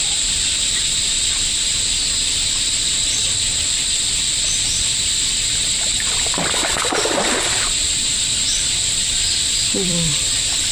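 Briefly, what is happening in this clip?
Steady high-pitched insect chorus, with a few short splashes as the hooked patin catfish thrashes at the surface.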